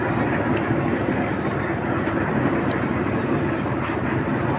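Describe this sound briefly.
Concrete mixer running steadily: an even, unbroken mechanical drone.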